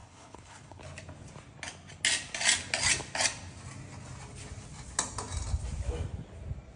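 Hard objects clinking and scraping, with a run of loud, harsh scraping strokes about two and a half to three and a half seconds in.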